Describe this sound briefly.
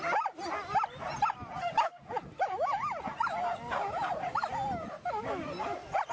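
Dogs barking and yipping over and over without a break, with people's voices mixed in.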